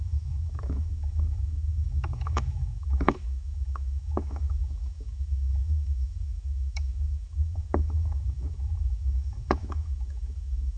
Lithuania, Narkunai, dried wisp in wind
recorded with contact microphone
24 April 2012